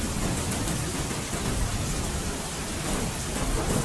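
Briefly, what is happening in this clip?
Steady rain with rolling thunder, a continuous low rumble under the patter of the rain.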